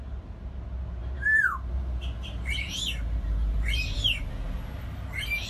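African grey parrot calling: a short burst, then a falling whistle about a second in, then three similar rising-and-falling calls about a second and a half apart.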